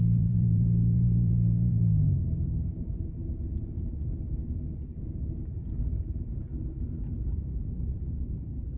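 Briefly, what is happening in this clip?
Car driving, heard from inside the cabin.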